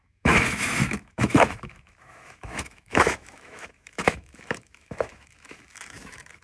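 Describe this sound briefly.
Cardboard shoe boxes being stamped on and crushed flat under sneakers: a series of crunches, thuds and tearing cardboard.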